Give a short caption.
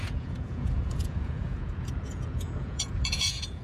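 Hands rummaging through an insulated picnic bag.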